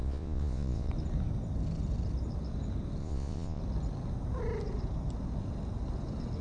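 Ginger-and-white cat purring steadily while being stroked, with one short meow about four and a half seconds in.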